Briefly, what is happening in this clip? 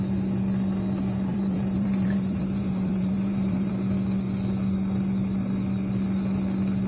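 Propane hand torch burning with a steady hiss over a steady hum.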